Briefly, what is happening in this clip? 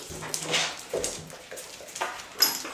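A dog whimpering several times in short sounds.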